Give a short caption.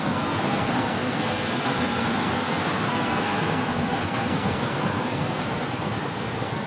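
WAP-7 electric locomotive and coaches of an express train passing close at speed: a loud, steady rush and rumble of wheels on rails.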